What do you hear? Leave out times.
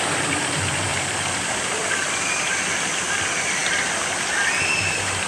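Steady rush of running water in a polar bear's pool, with faint splashes as the bear swims pushing a floating blue plastic drum.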